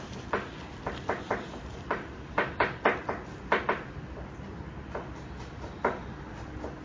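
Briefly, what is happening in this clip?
A clear plastic protractor being shifted and lined up by hand on paper over a desk, giving irregular light clicks and taps, some in quick runs of several.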